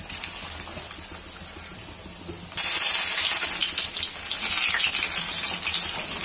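Batter-coated cauliflower pakoras deep-frying in hot oil in an iron kadhai, a sizzling hiss with crackles. The sizzle becomes suddenly louder about two and a half seconds in, with more pieces in the oil.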